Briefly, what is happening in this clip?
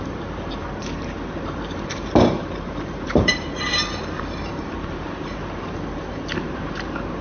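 A person eating spicy instant noodles.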